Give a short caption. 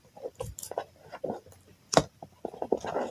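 Cardboard phone box and its paper inserts being handled: a scatter of light taps, clicks and rustles.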